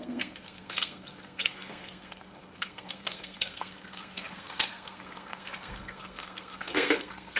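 Eggs frying in hot oil in a wok: irregular sharp pops and crackles of spattering oil over a steady low hum. Partway through, a second egg is broken and dropped into the oil.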